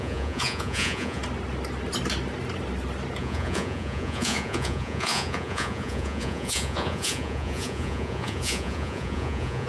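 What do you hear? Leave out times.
Scattered light clicks and knocks of small objects being picked up, moved and set down while dusting a TV stand and hi-fi units, over a low steady hum.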